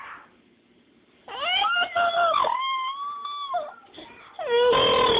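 Infant crying: quiet at first, then a few short wavering wails and a held one, and near the end one long loud wail.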